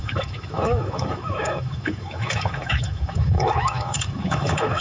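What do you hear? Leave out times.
Water splashing and dripping, with scattered knocks and clicks against a small boat's hull, as a hand line loaded with many small fish on a multi-hook rig is hauled up out of the sea.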